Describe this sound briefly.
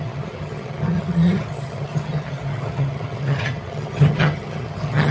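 Dogs barking on and off in short bursts.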